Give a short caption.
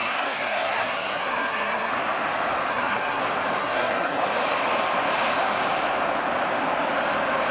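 Boeing 777 airliner's twin jet engines running as it taxis and turns onto the runway to line up for takeoff: a steady jet noise that grows slowly louder.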